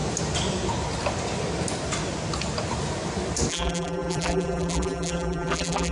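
A steady low hum with irregular light ticks and clicks scattered through it.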